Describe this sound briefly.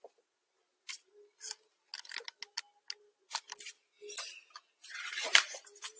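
Page of a hardcover picture book being turned and the book handled: scattered light paper clicks and crinkles.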